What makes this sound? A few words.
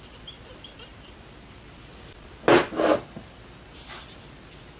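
knock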